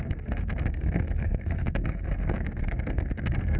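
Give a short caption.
Power Wheels ride-on toy car driving along a concrete sidewalk: a loud, steady noise of its plastic wheels rolling and its electric drive running, mixed with wind on the microphone.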